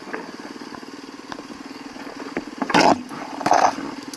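2019 Yamaha WR450F's single-cylinder four-stroke engine running at low revs, with three short, loud bursts of throttle about three seconds in and near the end.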